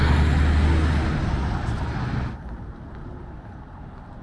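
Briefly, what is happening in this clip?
A tour coach passing close by.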